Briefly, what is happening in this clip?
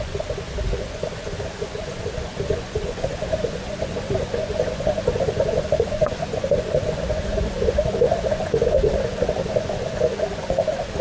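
Muffled underwater noise picked up by a camera submerged in a fish pond: a steady low rumble under a wavering hum.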